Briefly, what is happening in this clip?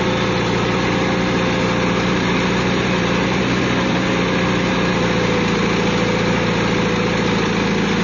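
Diesel engine of a JCB 3DX backhoe loader running steadily while it digs and dumps soil, with a tractor's diesel engine running alongside.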